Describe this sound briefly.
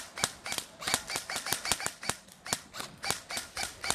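Airsoft guns firing.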